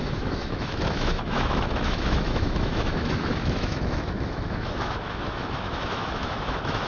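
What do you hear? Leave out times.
Strong wind blowing across the microphone, rising and falling in gusts.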